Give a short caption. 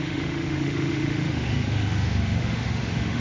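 Rain hissing steadily over wet city streets, with road traffic below.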